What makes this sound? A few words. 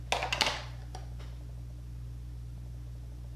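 makeup sponge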